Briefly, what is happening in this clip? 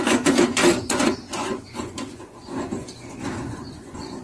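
Screws being turned down finger tight into the thin titanium top plate of a wood stove.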